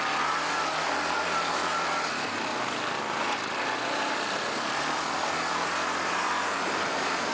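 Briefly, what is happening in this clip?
Quad bike engine running hard on a dirt track, its pitch rising and falling again and again as the throttle is opened and eased off, over a steady rushing noise.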